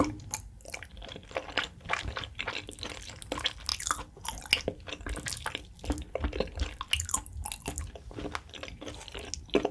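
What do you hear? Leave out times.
Close-miked mouth sounds of someone chewing raw beef: a dense, irregular run of wet clicks and squishes.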